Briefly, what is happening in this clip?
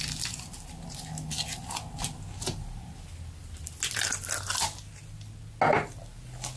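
Sticky slime full of small beads being peeled from a plastic tub and kneaded by hand, making irregular crackles and crunches.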